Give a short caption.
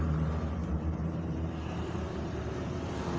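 Road traffic passing close by: vehicle engines come and go in several swells.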